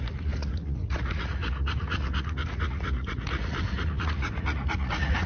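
German shepherd panting with quick, even breaths, mouth open and tongue out.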